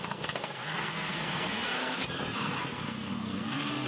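Ford Focus rallycross Supercar's turbocharged four-cylinder engine running hard at low speed near the start line, its pitch wavering with throttle blips and stepping up near the end.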